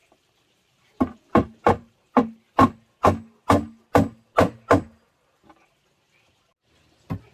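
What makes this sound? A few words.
hammer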